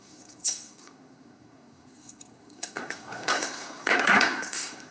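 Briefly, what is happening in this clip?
Scissors cutting a short length of heat shrink tubing, with rustling of the tubing and a few scattered sharp clicks as it is handled.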